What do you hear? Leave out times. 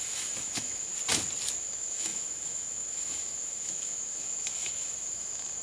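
Steady high-pitched trilling of forest insects, with a few sharp knocks and clicks scattered through it.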